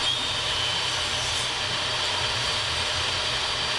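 A steady mechanical whirr with a low hum and a faint high whine, holding level throughout.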